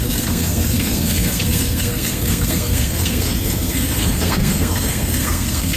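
Water spraying steadily from a handheld grooming-tub spray nozzle as it rinses a dog's wet coat. A single brief knock comes about four and a half seconds in.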